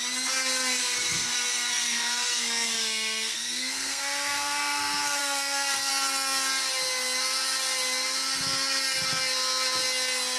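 Corded Dremel rotary tool running steadily as it grinds a dog's nails, a constant high whine. About three and a half seconds in its pitch sags briefly, then picks up slightly higher and slowly settles.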